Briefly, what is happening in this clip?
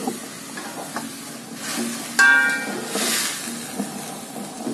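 Water spinach sizzling as it is stir-fried in an aluminium wok, a metal spatula scraping and knocking against the pan as it turns the greens.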